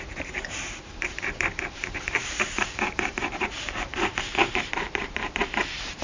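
Water-soluble coloured pencil (Inktense) scratching on watercolour paper in quick short shading strokes, several a second, faint and starting to come thick about a second in.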